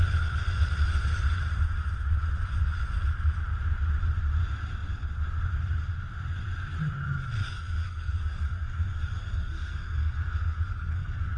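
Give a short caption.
Wind rumbling on the microphone of a camera moving fast downhill, over the steady hiss of a snowboard sliding on packed snow, with a few short scrapes of the board's edge on turns.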